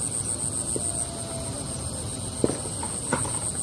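Insects chirring steadily at a high pitch, with a few faint clicks about a second in, near the middle and about three seconds in.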